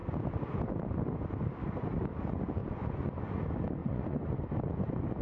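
Wind buffeting the microphone over the steady running of a train hauled by a 4-8-2 steam locomotive, heard from an open carriage window.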